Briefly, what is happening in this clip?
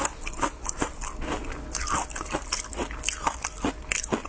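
A block of frozen matcha ice being bitten and chewed close to the microphone: a dense, continuous run of crisp crunches and crackles as the ice breaks between the teeth, with chewing between bites.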